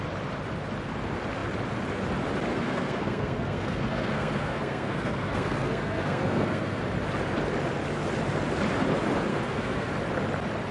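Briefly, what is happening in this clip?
Steady wash of wind on the microphone and choppy water.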